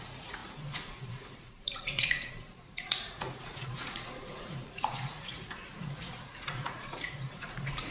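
Hand swirling water in a plastic bowl to dissolve sea salt, with faint, scattered small splashes and drips.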